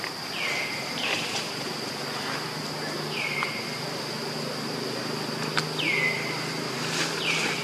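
Forest insects droning steadily on one high pitch. About five short calls slide downward in pitch over the drone, and a single sharp click comes about five and a half seconds in.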